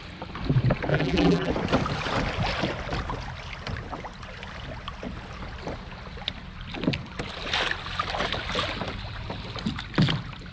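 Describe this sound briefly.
Kayak paddle strokes in a shallow river riffle: water splashing and rushing along the hull, with scattered sharp knocks.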